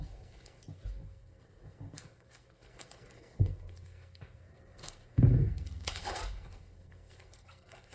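Foil trading-card pack wrapper being handled and torn open with gloved hands: two soft thumps, then a short crinkling tear about three quarters of the way in.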